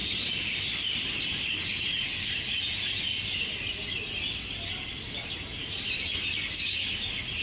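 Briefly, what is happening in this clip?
A dense chorus of many birds chirping and chattering continuously, over a low steady rumble of city background.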